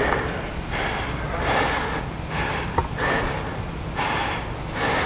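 Heavy breathing of a hurling goalie close to the camera's microphone, soft puffs of breath about once a second, over the low hum of a large indoor hall.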